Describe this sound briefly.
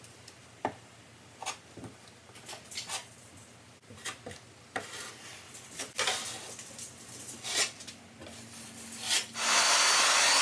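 A scattering of light taps and scrapes from a putty knife working the patch.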